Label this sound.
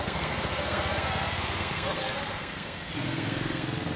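ambient noise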